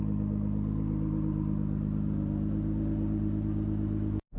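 Twin-turbocharged Nissan 350Z's VQ35DE V6 running at a steady engine speed, its pitch holding level. The sound drops out for a split second about four seconds in.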